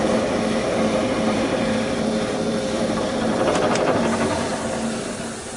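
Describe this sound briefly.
Seat and guide machine's spindle motor running steadily as it drills out stripped stud holes in an aluminium Fiat 124 cylinder head.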